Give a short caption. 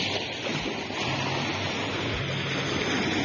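Small waves from a passing motor ship's wake washing and splashing onto a pebble river shore.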